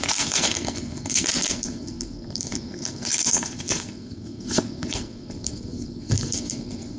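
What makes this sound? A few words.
booster pack wrapper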